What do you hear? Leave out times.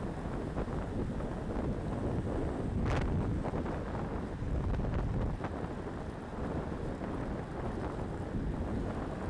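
Heavy wind rush buffeting the microphone of a camera on a road bike riding at speed. It stays loud and unbroken, a low rumbling rush.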